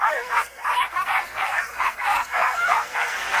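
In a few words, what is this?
dog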